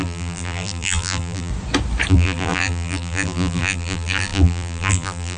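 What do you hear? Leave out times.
Close-up chewing and eating sounds of saucy deshelled seafood boil eaten by hand: irregular wet clicks and smacks throughout.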